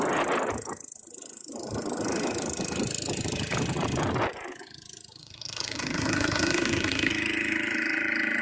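Motor ferry's engine running as the loaded boat crosses open water, with rough wind noise on the microphone in the first half. After a short drop about four and a half seconds in, the engine settles into a steady drone.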